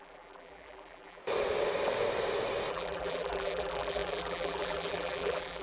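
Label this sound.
dog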